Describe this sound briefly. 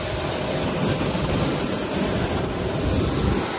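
Steady aircraft turbine noise on an airport apron: a rumble with a thin, high, steady whine over it.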